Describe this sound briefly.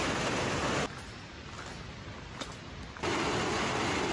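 Steady rushing of Catarata del Toro, a tall waterfall heard across a gorge.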